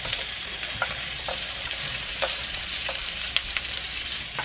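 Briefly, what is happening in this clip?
Sliced onion, green onion and pork belly sizzling in hot oil in a frying pan, with light taps and scrapes of a wooden spatula stirring.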